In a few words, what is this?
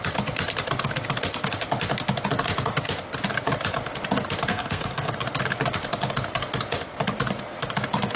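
typewriter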